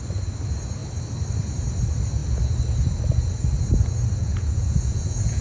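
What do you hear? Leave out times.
Low, uneven rumble with crickets chirping steadily high above it, and a few faint ticks.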